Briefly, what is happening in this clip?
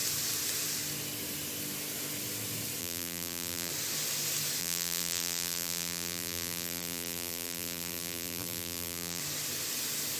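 Grated carrot frying in ghee in a non-stick pan, sizzling steadily as it is stirred.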